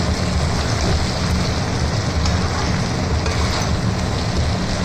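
Pieces of duck meat, bamboo shoot and potato sizzling as they fry in an aluminium kadai, stirred with a metal spatula that scrapes against the pan now and then.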